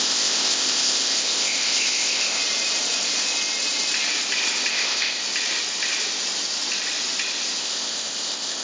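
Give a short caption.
CNC machining centre milling Hastelloy X nickel superalloy with an end mill under jets of coolant: a steady rushing hiss of the running spindle, the cut and the spraying coolant.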